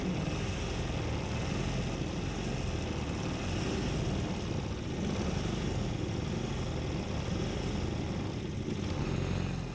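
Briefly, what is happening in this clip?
Classic racing motorcycle engine running hard at race speed, the revs climbing and dropping through gear changes.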